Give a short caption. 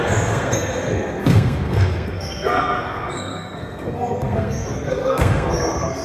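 A basketball bouncing on a hardwood gym floor during play, with short high squeaks of sneakers and players' shouts, all echoing in a large gym.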